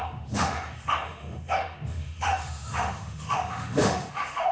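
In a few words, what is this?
dog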